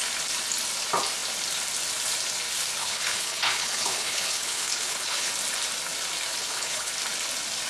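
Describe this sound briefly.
Chicken karahi sizzling steadily in its oil in the karahi pan, a constant crackling hiss.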